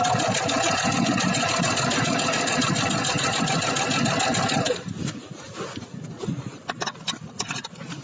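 Electric sewing machine stitching steadily, with rapid needle strokes over a motor whine, as it sews a line through a stretched elastic waistband. It stops about five seconds in, and a few light clicks follow.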